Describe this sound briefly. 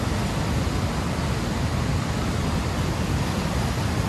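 Steady, unbroken rushing of water discharging through a river dam's gates and churning in the tailwater below, heavy in the low end.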